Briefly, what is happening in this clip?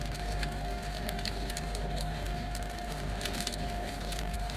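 A foil-lined candy wrapper crinkling and crackling in irregular bursts as gloved hands twist it open and crumple it, over a steady background hum.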